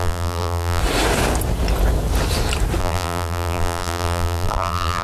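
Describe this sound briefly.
Close-miked eating of cauliflower cheese soup: a slurp from the spoon, soft chewing and mouth sounds, and a few sharp clicks of the metal spoon against the soup container.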